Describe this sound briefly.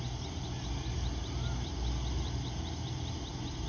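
Steady low hum of a diesel locomotive idling in the distance.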